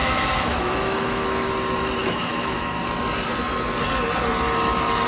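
iRobot Roomba j7 robot vacuum driving on a hardwood floor in mapping mode, with its main brushes off: a quiet, steady motor whine that drops in pitch about half a second in and rises again near the end as it changes course.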